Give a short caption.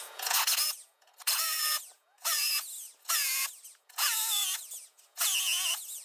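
Corded hammer drill with a half-inch masonry bit boring into a concrete slab.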